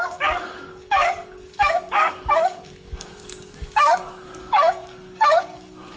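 Rabbit-hunting dogs barking in short, separate yelps, about ten over several seconds: hounds giving mouth as they pick up a rabbit's scent.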